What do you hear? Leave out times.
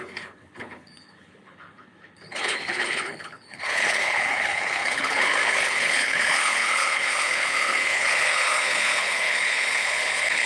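Small cordless reciprocating saw with a fine-tooth metal blade sawing a thin steel strip.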